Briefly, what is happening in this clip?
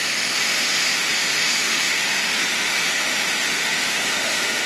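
Kitchen faucet running steadily into a stainless steel sink, the stream splashing onto the strainer basket that stops the drain so the basin fills and builds up pressure.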